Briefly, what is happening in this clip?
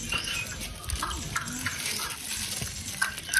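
A foil snack packet crinkling in irregular clicks and rustles as a baby macaque handles it.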